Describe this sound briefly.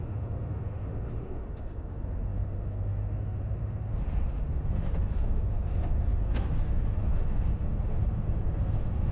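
Volvo FH truck on the move.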